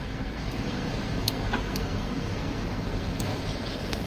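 Low, steady background noise with a few faint, brief clicks.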